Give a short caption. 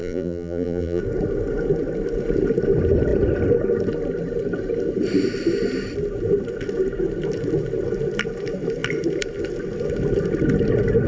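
Underwater ambience heard through a camera's housing: a steady low rumble.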